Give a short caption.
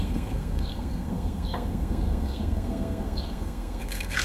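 Metal tube being handled and clamped in a bench vise, with rumbling handling noise and two sharp metal knocks, the loudest sounds.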